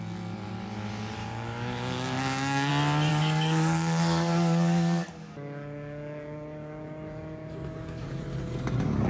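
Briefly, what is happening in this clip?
Rally car engines accelerating hard, their pitch rising steeply through the revs and falling away as a car passes. The sound is heard in several short stretches, each ending in an abrupt cut.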